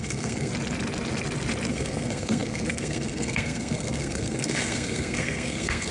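Chicken pieces in a thick spice sauce sizzling in a wok as a spatula stirs them, with three sharp knocks of the spatula against the pan.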